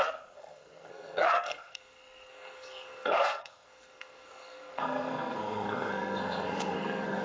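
A dog barks sharply three times, about one and a half to two seconds apart. From about five seconds in, a steady low sound follows without a break.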